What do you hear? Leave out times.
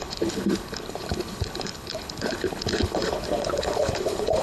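Underwater sound picked up by a diver's camera.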